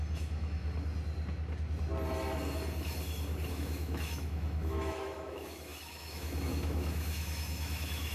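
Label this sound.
diesel locomotive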